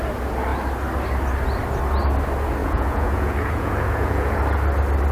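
Helicopter running on the ground with its rotor turning: a steady low rumble that grows slowly louder.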